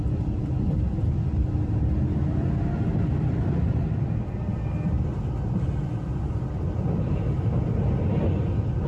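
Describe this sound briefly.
Running noise of a JR Shikoku 2700 series diesel railcar heard from on board: a steady low rumble of engine and wheels on rail.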